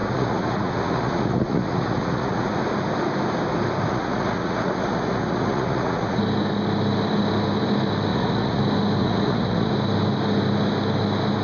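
Sport-fishing boat running at speed: a steady engine drone under the rush of wind and wake. About six and a half seconds in, a steady engine tone comes through more clearly.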